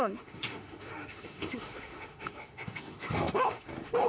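Dogs barking: a wavering whine-like call at the start, then two loud short barks near the end.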